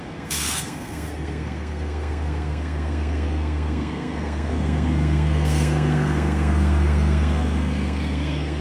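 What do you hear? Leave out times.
Express train pulling into a station platform with a steady low rumbling hum.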